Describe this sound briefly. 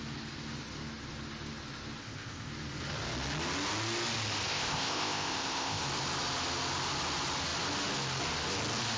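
Small car engine idling.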